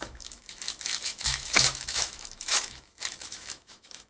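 Trading card packaging crinkling and tearing as a card pack is opened and the cards are handled. It comes as an irregular run of short scrapes and crackles, loudest a little over a second in, thinning out near the end.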